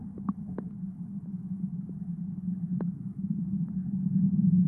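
Muffled, steady low rumble of water heard through a camera held under the surface of a dog's swimming pool, with a few scattered sharp clicks, while a dog paddles overhead.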